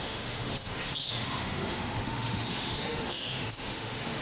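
Small birds chirping in short, high bursts every second or so, over a low steady hum of outdoor background noise.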